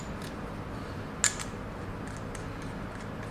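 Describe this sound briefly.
Light clicks and taps from hand-handled parts.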